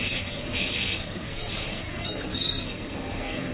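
Small birds chirping: scattered short, high chirps over a faint, steady outdoor background noise.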